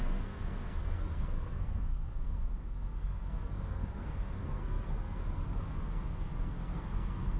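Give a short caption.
Audi A3 30 TFSI driving, heard from inside the cabin: a steady low rumble of engine and tyre noise.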